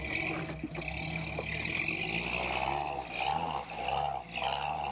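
Toyota FJ40 Land Cruiser's engine running under load as it crawls up a steep rock slab without the winch. About halfway through, the revs begin to rise and fall over and over as the throttle is worked.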